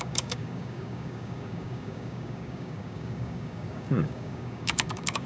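Computer keyboard typing in two short bursts of quick keystrokes, one at the start and one about four and a half seconds in.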